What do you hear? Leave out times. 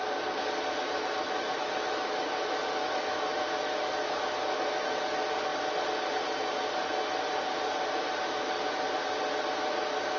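HP ProLiant DL380 G3 rack server's cooling fans running: a steady whir with several steady tones in it.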